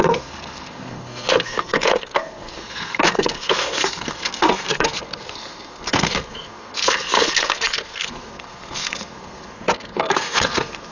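Irregular clicks, knocks and light rattles of an antique pigeon-racing clock's wooden case and brass fittings being handled and moved about, coming in short clusters every second or so.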